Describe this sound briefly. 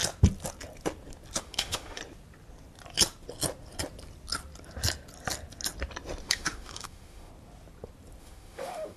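Close-up eating sounds: a person chewing and slurping spicy fried noodles, with many sharp mouth clicks throughout.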